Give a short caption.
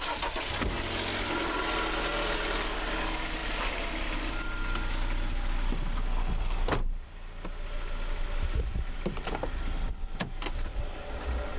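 Jeep Renegade running.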